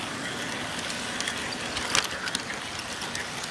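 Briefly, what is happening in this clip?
G scale model train running on its track.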